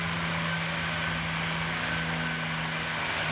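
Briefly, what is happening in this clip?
Massey-Harris tractor engine running steadily under load while pulling a weight-transfer sled.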